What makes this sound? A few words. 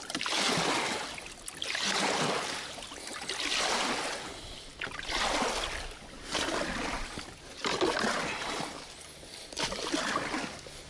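kayak paddle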